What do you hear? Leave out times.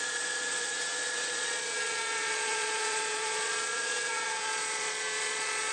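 Table-mounted router running at full speed with a steady high whine, routing a groove along a pine 2x4 fed past the bit, with a hiss of cutting over it. The pitch wavers slightly a few times.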